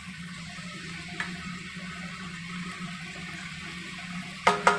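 Cucumber pieces frying in a nonstick pan, a steady sizzling hiss over a low hum. Near the end the spatula knocks sharply against the pan a few times as the pieces are stirred.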